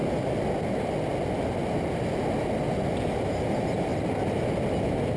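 Steady, low rushing beach ambience, with no distinct events.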